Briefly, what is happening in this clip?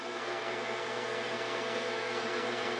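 Metal lathe running at about 650 RPM under power feed, a steady mechanical whine made of several steady tones.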